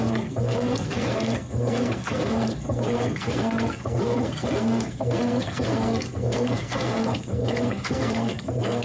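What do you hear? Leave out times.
Consul 13 kg top-load washing machine agitating a full load in water.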